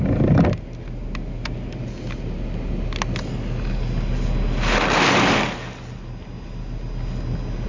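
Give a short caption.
Storm wind and rain heard from inside a car cabin.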